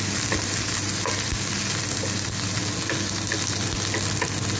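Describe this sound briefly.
Chopped avarakkai (flat beans) sizzling steadily as they sauté in oil in a pan, stirred with a wooden spatula that taps and scrapes against the pan every so often.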